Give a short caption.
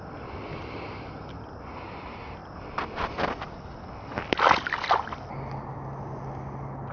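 Water sloshing and gurgling around a small aluminium fishing boat.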